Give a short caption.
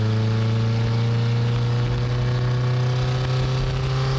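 Legends race car's Yamaha motorcycle engine heard from inside the cockpit.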